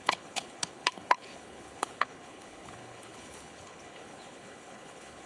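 Pestle pounding dried chilies and peppercorns in a mortar: sharp knocks about four a second, then two last strikes about two seconds in, after which the pounding stops.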